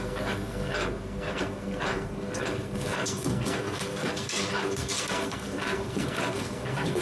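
Soft, irregular scuffs and knocks of hooves shifting on a rubber stall mat as a newborn foal and its mare move about, over a low steady hum.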